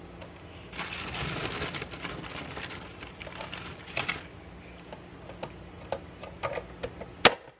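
Manual press-style vegetable chopper dicing partly frozen baby carrots: a stretch of crunching as the lid forces the carrots through the blade grid, then scattered clicks and three loud, sharp snaps from the chopper's plastic parts near the end.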